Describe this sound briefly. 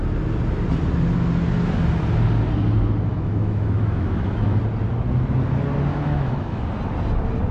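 Steady city street traffic: engines and tyres.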